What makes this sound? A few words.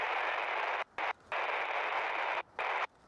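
radio static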